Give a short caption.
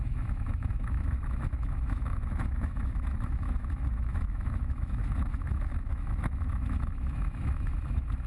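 Off-road vehicle engine running steadily as it rides a trail, loud and mostly low-pitched, with a steady rushing noise over it.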